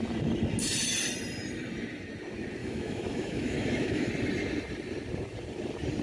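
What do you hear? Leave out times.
A DB Intercity 2 double-deck train passing close by.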